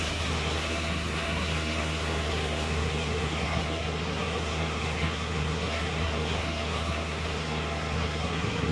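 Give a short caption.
Watermaster Classic IV amphibious dredger's diesel engine and dredge pump running steadily with a low drone while it pumps sludge out through its discharge pipe.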